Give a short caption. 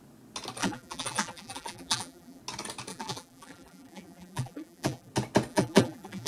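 Typing on a computer keyboard.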